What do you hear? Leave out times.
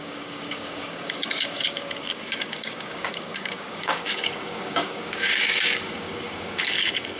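Die-cast metal toy buses clinking and scraping as they are handled and set down on a play mat. First a scatter of sharp metallic clicks.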